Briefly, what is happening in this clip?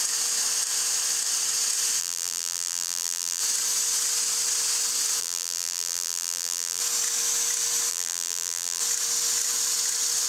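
Steady high whir of a small electric motor turning a Lego model steam engine's crank, connecting rod and valve gear, with a constant hum under it.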